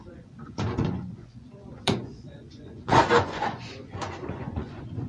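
Plastic clicks and knocks from handling the corner posts and rope of a toy wrestling ring: a string of separate sharp clicks, the loudest a clatter about three seconds in.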